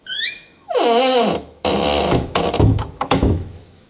Soundscapes > Indoors
Creaking wooden door v02
Creaking wooden room door closes